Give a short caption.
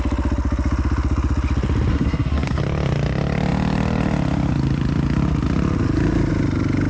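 Off-road dirt bike engine close up, revving up and down a few times at low speed over rough ground.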